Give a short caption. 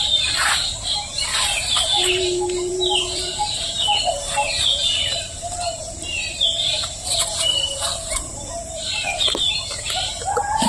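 Many small birds chirping and calling.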